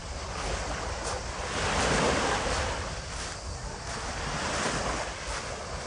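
Small, gentle waves washing onto a coarse-sand and pebble shore; the wash swells about one and a half seconds in and again about four and a half seconds in. Wind rumbles on the microphone underneath.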